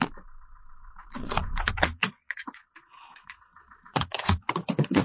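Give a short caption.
Sharp cracks, snaps and crunches of hard plastic and wrapped biscuit packets being crushed under a car tyre, in short bursts broken by sudden silences.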